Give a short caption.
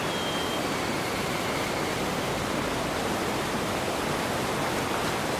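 Steady rushing outdoor background noise, even and unbroken, with no distinct events.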